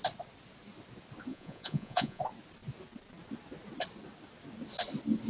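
Computer mouse clicking with near silence between clicks: a quick double click at the start, another pair about two seconds in, then single clicks at about four and five seconds.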